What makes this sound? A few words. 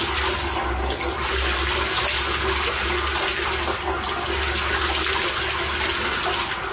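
running water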